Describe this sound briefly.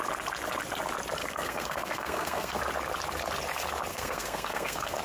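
Broth at a rolling boil in a metal pot over a wood fire: a dense, steady bubbling with many small pops.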